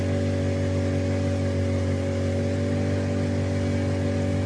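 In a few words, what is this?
boat engine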